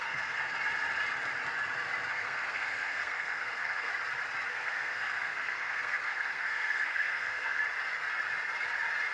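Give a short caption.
OO gauge model train running on the layout, a steady rumble of wheels and motor.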